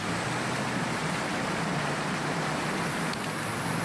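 Creek water pouring over a low concrete weir in a steady rush.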